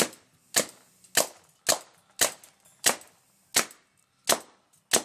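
Tippmann Alpha Black paintball marker firing a steady string of about ten sharp shots, roughly one every half-second or so.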